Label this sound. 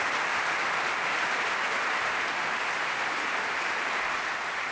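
audience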